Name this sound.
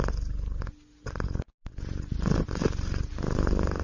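cat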